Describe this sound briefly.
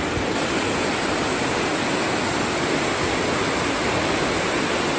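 The Sarapiquí River rushing steadily below a suspension bridge, a continuous even hiss of running whitewater. A steady high-pitched drone sits on top of the water noise.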